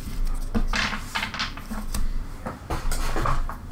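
Trading cards and packs being handled by hand: a few short rustles and light taps as cards are set down on a stack and a hand picks through packs in a plastic bin.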